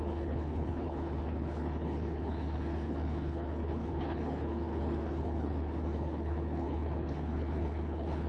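Bobcat E26 mini excavator's diesel engine and hydraulics running steadily at working speed as the bucket digs into soil, heard close up from on the machine.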